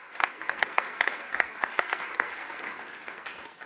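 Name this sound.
applause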